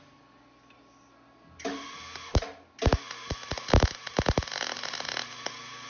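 Electric welding arc crackling and popping in a burst of about five seconds, starting a little over a second in, as a bead is run over a crack in metal.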